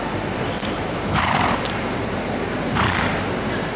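A horse blowing out through its nostrils twice, about a second and a half apart: two soft, noisy snorts. A faint click comes shortly before the first.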